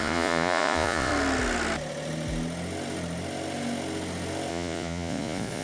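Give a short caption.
Daihatsu Mira Turbo kei-car engine, just started after years in storage, running with a lot of noise: its pitch sweeps up and down a few times in smooth rises and falls.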